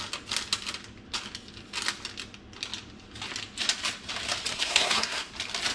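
A sheet of baking paper rustling and crinkling as hands press and peel it over sticky pie dough, an irregular run of papery crackles that is loudest about five seconds in.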